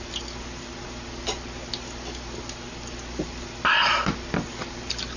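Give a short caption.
A man drinking beer from a glass, with faint scattered mouth and swallowing clicks.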